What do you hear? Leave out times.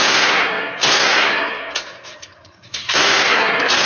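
AK-47 rifle firing 7.62×39 mm rounds.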